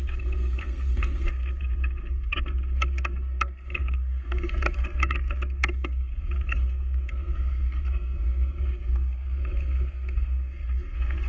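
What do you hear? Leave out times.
Mountain bike riding fast over a gravel track. Heavy wind rumble buffets the microphone over tyre noise on the gravel, with frequent sharp rattles and knocks as the bike hits bumps.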